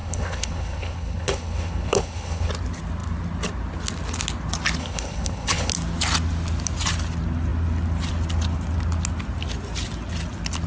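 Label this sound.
slime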